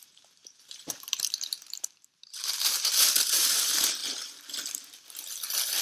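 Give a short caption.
Plastic packaging and tissue paper crinkling and rustling as a shoebox is unwrapped, in two long stretches with a quieter pause between them.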